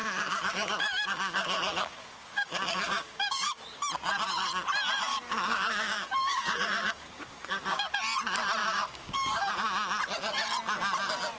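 A flock of geese honking and calling loudly in many overlapping calls, in bursts with short pauses, as they crowd round to be hand-fed.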